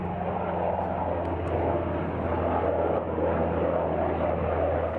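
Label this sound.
airplane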